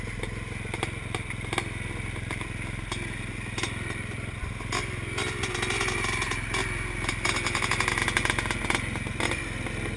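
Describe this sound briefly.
Several classic motocross bikes' engines running at a start gate, idling and being blipped.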